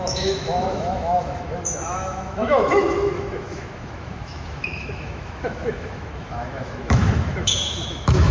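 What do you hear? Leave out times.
Basketball bouncing on a hardwood gym floor during a pickup game, with sharp impacts, short high squeaks and players' shouts echoing in the hall.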